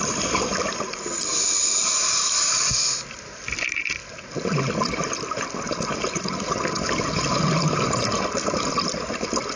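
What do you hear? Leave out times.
Scuba diver breathing through a regulator underwater: hissing inhalations alternate with bubbling exhalations, about three full breaths.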